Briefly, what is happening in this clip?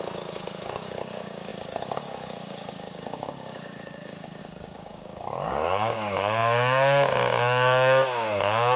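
Stihl 070 two-stroke chainsaw idling low.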